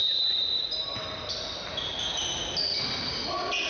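Indoor basketball game sound: sneakers squeaking on the hardwood court in a run of short high-pitched squeaks, one held for about a second near the start, over a ball bouncing and the echoing din of the gym.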